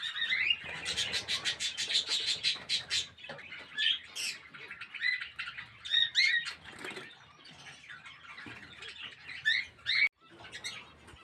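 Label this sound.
aviary birds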